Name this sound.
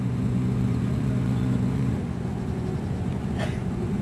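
boat engine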